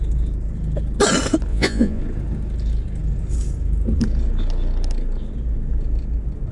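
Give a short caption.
Steady low rumble inside a moving Toyota car's cabin at low speed.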